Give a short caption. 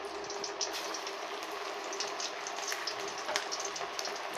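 Battered chicken pakoras deep-frying in hot oil in a steel wok, a steady sizzle of bubbling oil.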